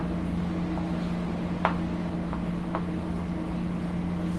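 A steady low mechanical hum, with a few faint ticks or taps, the clearest about two seconds in.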